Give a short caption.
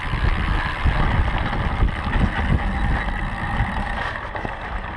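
Mountain bike rolling fast over a dirt singletrack: tyre noise on dirt with the bike and camera mount rattling and knocking over bumps, and wind on the microphone.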